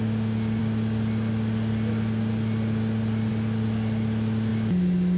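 A steady low hum of a few pure tones that switches abruptly to a different, lower tone about four and a half seconds in.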